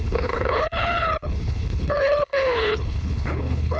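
A domestic cat meowing three times in long, drawn-out meows that rise and fall in pitch, over a steady low rumble.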